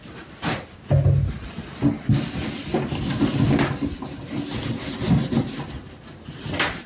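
Paper towel rubbed back and forth over the plastic rear casing of a CRT monitor, a scratchy wiping hiss with a few light knocks against the casing.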